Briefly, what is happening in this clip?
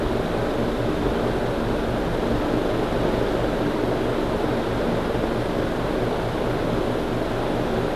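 Casablanca Ventura II 42-inch ceiling fan with short Saturn blades, running steadily at speed: an even whoosh of moving air with a faint low motor hum.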